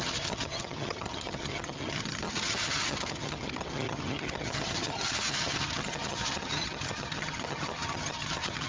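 Aerial fireworks finale barrage: many bangs in rapid succession, overlapping and almost continuous, with crackling. Two hissier bursts of crackle come about two and a half and five and a half seconds in.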